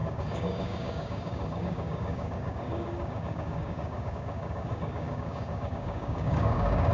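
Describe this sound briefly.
Isuzu Erga bus's straight-six diesel idling steadily, heard from inside the cabin.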